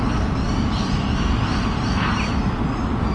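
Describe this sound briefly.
Small birds chirping and calling now and then over a steady low rumble of city traffic.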